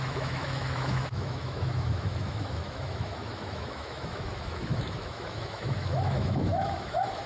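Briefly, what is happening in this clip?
Steady rushing and splashing of water trickling down a mossy cliff face into a lake.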